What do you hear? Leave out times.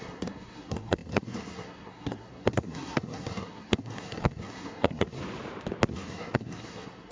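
El Gato Pirotecnia 'Happy Night' 25 mm firework compound cake firing fast, shot after shot.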